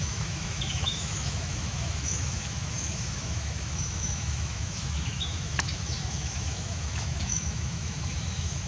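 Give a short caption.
Tropical forest ambience: a steady high insect drone, scattered short bird chirps and a low rumble.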